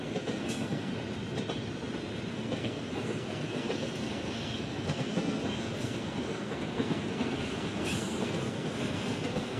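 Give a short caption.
Double-stack intermodal container train rolling past, its steel wheels making a steady rolling noise on the rails, with occasional sharp wheel clicks.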